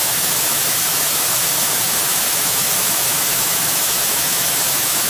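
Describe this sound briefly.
Steady static hiss from a live-stream camera microphone, unchanging, with no bird calls or other events.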